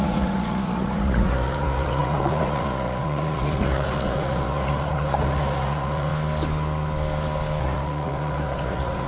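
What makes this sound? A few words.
boat engine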